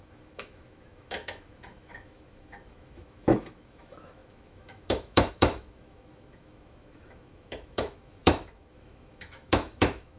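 Hammer tapping a steel punch to drive the roller pin through a new roller on an Arctic Cat roller secondary (driven) clutch. A few light taps come first, then sharper strikes in groups of two or three, and near the end a quick even run of strikes, about three a second.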